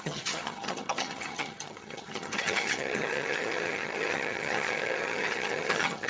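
Casters of a swivel office chair rolling fast across a hard floor, rattling and clattering: a few knocks at first, then a steady rolling rumble from about two seconds in that ends shortly before the close.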